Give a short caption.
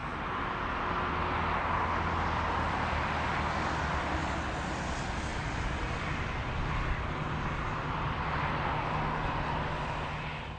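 Jet airliner's engines running with a steady roar and low hum as the plane rolls out along the runway after landing.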